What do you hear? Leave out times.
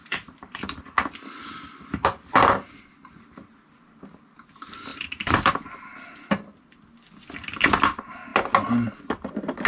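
Scattered clicks, taps and knocks of small parts and tools being handled on a wooden table while thin wires are worked into a small plug connector.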